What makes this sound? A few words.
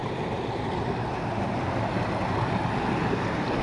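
stream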